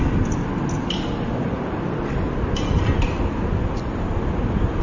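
Cooked rice being mashed and squeezed by hand on a banana leaf, with soft squelching and a few light clicks over a steady background rumble.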